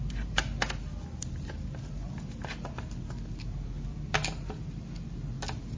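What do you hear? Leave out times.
Screwdriver turning screws into the thin sheet-steel case of a Dahua XVR1B04-I DVR, with scattered sharp clicks and taps of metal on metal as the case is handled.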